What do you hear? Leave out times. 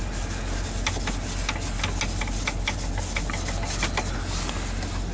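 Scattered light clicks and scrapes of a Phillips hand screwdriver turning a screw out of the truck's plastic dash trim, over a steady low hum.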